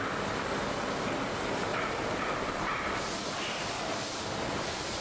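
Schiess vertical turning lathe running, its table turning a heavy steel workpiece under the cutting tool: a loud, steady mechanical noise.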